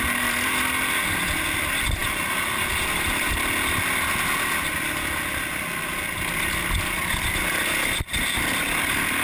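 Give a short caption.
Yamaha dirt bike's engine running as it rides a rough dirt trail, heard from a handlebar-mounted camera, with wind on the microphone and frequent low knocks from the bumps.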